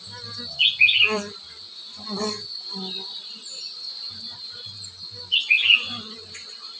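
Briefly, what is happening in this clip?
Honeybees buzzing as they come and go at their nest entrance in a hollow tree trunk, over a steady high-pitched insect drone.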